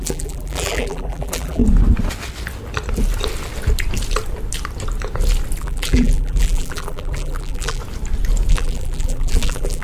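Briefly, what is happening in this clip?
Close-miked eating sounds: fingers mashing rice into curry on a steel plate, and chewing with the mouth close to the microphone, heard as many short clicks and smacks.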